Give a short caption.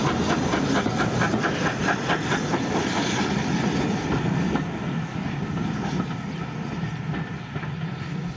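Railway coaches of a departing steam train rolling past, their wheels clicking in a quick, even rhythm over the rail joints over a steady hiss.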